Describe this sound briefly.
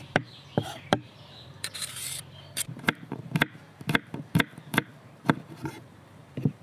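Garlic rubbed fast on a flat metal hand grater against a wooden cutting board.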